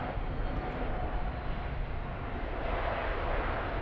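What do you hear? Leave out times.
Jet engines of an Airbus Beluga A300-600ST, General Electric CF6-80C2 turbofans, as the aircraft passes on the runway.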